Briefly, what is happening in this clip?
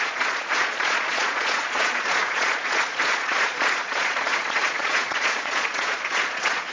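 Large audience applauding.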